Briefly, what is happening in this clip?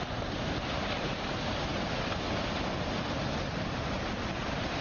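Ocean surf breaking and washing in as a steady rush, with wind blowing across the microphone.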